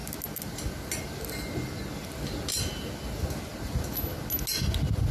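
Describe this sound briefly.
Light metallic clinks and taps of a screw, washer and screwdriver being handled against a galvanised steel wall-spike strip.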